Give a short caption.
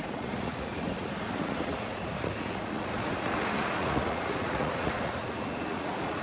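HAL Light Combat Helicopter running on the ground with rotors turning: its twin Shakti turboshafts give a steady high turbine whine over the rotor noise.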